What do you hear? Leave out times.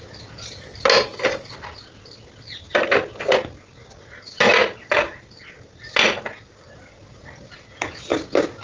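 Slate pencil and shale stone being bitten and chewed: sharp crunches in small clusters.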